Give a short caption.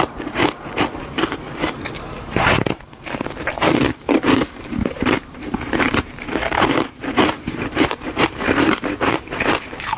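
Compressed shaved-ice blocks dusted with matcha powder being bitten and chewed close to the microphone.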